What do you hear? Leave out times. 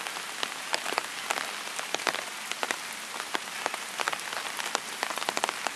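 Steady rain, with many separate drops striking close by in quick, dense, irregular ticks.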